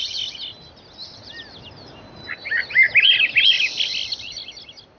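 A bird singing: quick, high chirps and trills, a short phrase at the start and a longer one from about two and a half seconds in.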